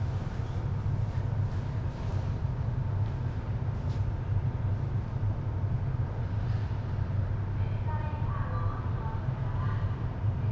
kuramaguchi subway station, kyoto - artificial voices, one ore two passengers
Kyōto-shi, Kyōto-fu, Japan, 31 October, 14:37